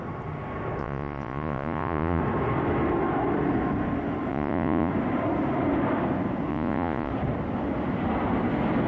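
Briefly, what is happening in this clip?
Airbus A350-900's Rolls-Royce Trent XWB turbofan engines at takeoff thrust as the airliner climbs out: loud, steady jet noise.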